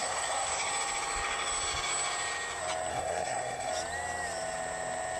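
Hydraulic pump of a radio-controlled Liebherr 946 scale excavator whining steadily as it works the boom and a loaded bucket. The pitch drops about two and a half seconds in and bends up and back down about four and a half seconds in as the load changes. Low wind rumble on the microphone.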